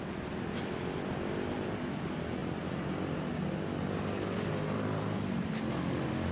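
Road traffic from a busy street below: a steady rumble of car and motorbike engines that grows a little louder in the second half.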